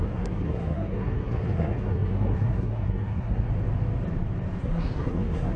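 Scania K230UB city bus under way, heard from inside the cabin: a steady low drone of the rear-mounted engine and drivetrain mixed with road noise, with a faint whine that drifts slightly in pitch.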